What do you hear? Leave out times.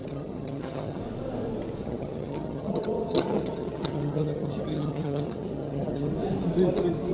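Indistinct voices of people talking in the background.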